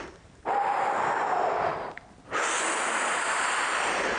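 Deep, audible breathing close to the microphone: two long breaths of about one and a half seconds each, with short pauses between, taken while holding a stretch.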